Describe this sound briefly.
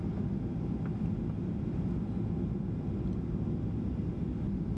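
Steady low rumble of a Boeing 737-800's CFM56-7B engines and airflow heard inside the rear cabin on final approach.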